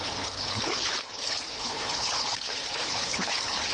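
A hooked steelhead thrashing in shallow water at the creek's edge: several brief splashes over a steady wash of moving water.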